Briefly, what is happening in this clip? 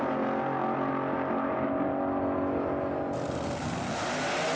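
Drag racing cars' engines running loud at full throttle down the strip, their pitch rising and shifting through the revs.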